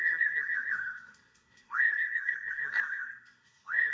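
Amazon parrot whistling three times, calling for a missing companion. Each whistle is a quick upward swoop followed by a wavering, slowly falling tone about a second and a half long.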